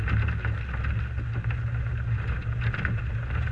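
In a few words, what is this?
SUV engine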